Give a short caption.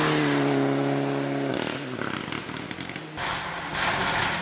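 Several rally cars in turn driven flat out on a gravel stage, among them an old Volvo saloon and a Mitsubishi Lancer Evolution. Engines rev high and drop through gear changes over a hiss of tyres on gravel.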